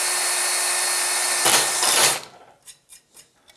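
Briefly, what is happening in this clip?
Cordless drill boring through a thin aluminum disc.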